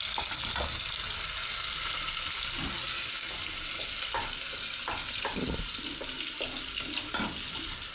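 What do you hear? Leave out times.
Chopped onions sizzling as they fry in an aluminium pot on a gas stove, with scattered short knocks of a cooking spoon stirring in the pot.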